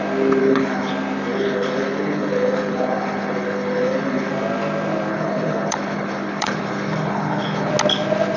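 Steady electrical mains hum, with four sharp computer-mouse clicks spread through it.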